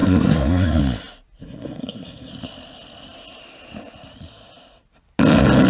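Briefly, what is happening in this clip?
A person snoring.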